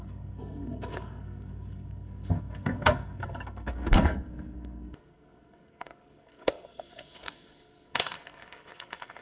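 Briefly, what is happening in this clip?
Refrigerator running with a steady low hum while jars and containers clink and knock on its shelves.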